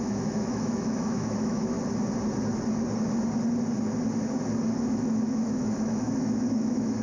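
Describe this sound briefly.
Cockpit noise of an A-10 Thunderbolt II in aerobatic flight: a loud, steady rush of airflow with the whine of its twin TF34 turbofan engines.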